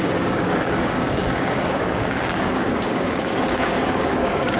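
Steady rushing outdoor background noise, an even hiss over a low rumble, with no clear single event.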